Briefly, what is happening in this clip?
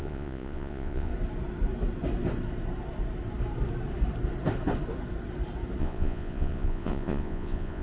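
Electric train of the Hakone Tozan Railway running on the line, heard from the front cab: a continuous low rumble with a steady hum and wheels clicking over rail joints.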